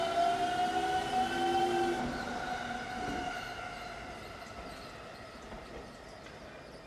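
GTO-VVVF traction inverter of a JR East 209 series 1000-subseries electric train whining as the train accelerates: several tones rise in pitch together, then level off about two seconds in. The sound fades steadily as the train draws away.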